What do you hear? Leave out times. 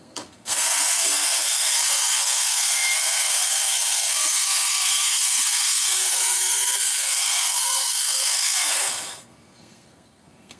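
Handheld Work Sharp belt sharpener running, its abrasive belt grinding along the steel edge of a shovel blade.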